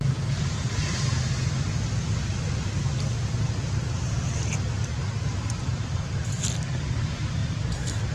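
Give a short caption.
Steady low outdoor rumble, like distant traffic.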